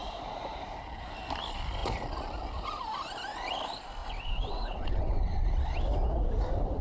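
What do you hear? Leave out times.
Electric brushless RC cars running on a dirt track, their motors whining up and down in pitch with the throttle.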